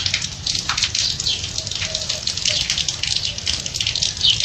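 Large fabric scissors cutting through folded cotton cloth: a string of quick, irregular crisp snips and crunches of the blades closing on the fabric.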